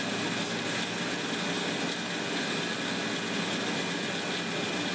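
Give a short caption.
Steady, loud machine noise in a plastic-film plant, where a conveyor-fed roll guillotine is advancing a film roll: an even drone with two steady high-pitched whines over it.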